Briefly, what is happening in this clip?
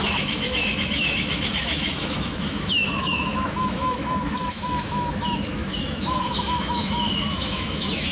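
Background birds chirping: repeated short falling notes high up, with a lower quick trill of rapid repeated notes coming in several times, over a steady outdoor hum.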